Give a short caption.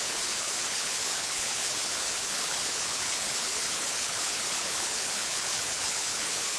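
Creek water rushing and splashing over rocks in small cascades.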